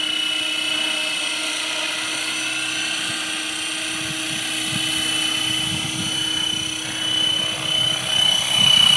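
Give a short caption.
Swift 16 RC helicopter in flight: a steady high whine from its motor and rotors.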